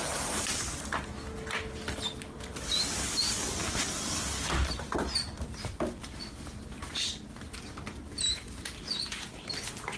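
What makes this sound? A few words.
door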